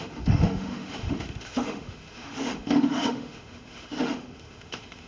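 Foil-wrapped beef ribs being shifted and turned on an offset smoker's metal cooking grate: an uneven run of scrapes, knocks and crinkling foil, loudest right at the start.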